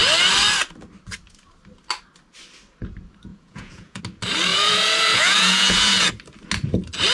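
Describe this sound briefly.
Power drill with a thin bit boring pilot screw holes into a plastic kayak deck.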